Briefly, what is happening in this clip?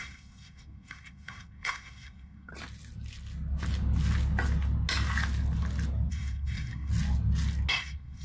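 Ground pork filling being mixed in a stainless steel bowl: irregular sharp clinks of metal against the bowl, several much louder than the rest, with soft squelching of the wet meat.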